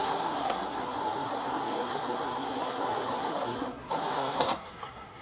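A small electric motor whirring steadily. It stops briefly about three and a half seconds in, then runs again, a little louder, for under a second before cutting off suddenly.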